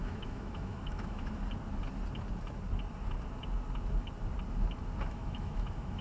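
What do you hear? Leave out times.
Road and engine noise inside a moving car, a steady low rumble.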